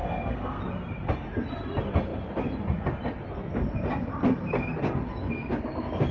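Coach of an Indian express train running on the track: a steady rumble with irregular clicks and knocks of the wheels over rail joints, and short high wheel squeals, the longest near the end.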